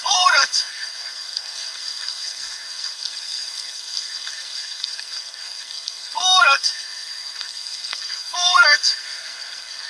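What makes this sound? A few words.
bicycle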